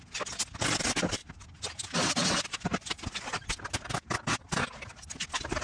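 Rusted sheet-metal rocker panel being scraped and worked loose by hand: irregular scraping and scratching of metal, broken by short knocks.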